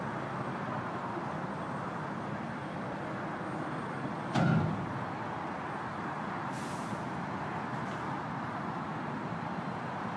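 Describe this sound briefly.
Diesel engines of the lifting cranes running steadily.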